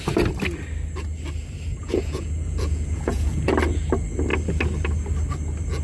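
A freshly landed catfish on wooden boat planks, flopping with scattered knocks and a few short low sounds.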